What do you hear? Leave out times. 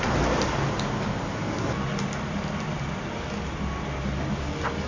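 Hands handling a staghorn fern mounted on a cork bark slab, with faint rustles and light clicks over a steady low background hum.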